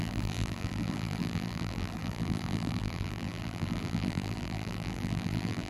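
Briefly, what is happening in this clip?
Loaded ethanol tank cars of a freight train rolling past, a steady rumble of wheels on rail.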